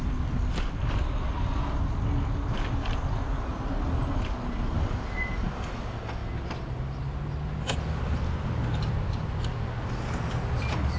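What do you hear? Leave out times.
Motor vehicle engine noise.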